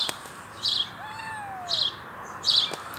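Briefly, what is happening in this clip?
A tabby kitten meowing repeatedly.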